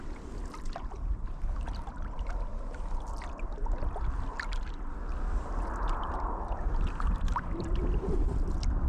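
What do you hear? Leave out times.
Water lapping and trickling along a kayak's hull as it is paddled across a lake, with many small splashes and drips.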